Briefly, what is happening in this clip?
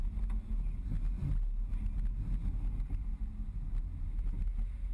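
Ford Bronco's engine running on an off-road trail, a steady deep low rumble.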